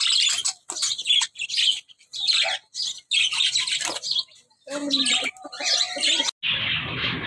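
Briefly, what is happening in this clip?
A flock of caged budgerigars chirping and chattering: many short, high chirps with longer warbling runs.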